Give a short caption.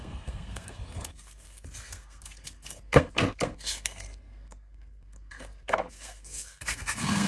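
A string of kitchen sounds.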